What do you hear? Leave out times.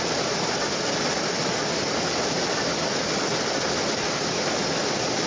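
Shuttleless weaving looms running at full speed, weaving terry towelling: a loud, dense, unbroken mechanical clatter.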